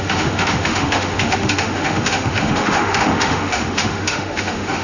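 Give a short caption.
A wire whisk beating a thin gram-flour and yogurt batter in a stainless steel bowl, its metal tines clicking rapidly and unevenly against the steel.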